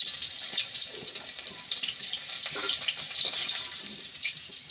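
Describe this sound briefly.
Raw banana pieces frying in hot oil in a kadhai: a crackling sizzle that fades as the pieces are lifted out with a metal slotted spoon. A few clicks of the spoon against the pan.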